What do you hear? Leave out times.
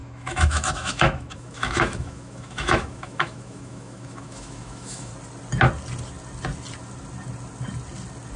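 Kitchen knife cutting Korean radish on a plastic cutting board.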